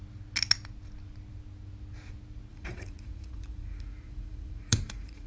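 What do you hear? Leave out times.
Small metal parts of a throttle potentiometer clicking and clinking in the hands as it is put back together with a small screwdriver.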